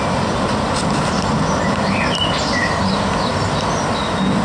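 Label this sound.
bird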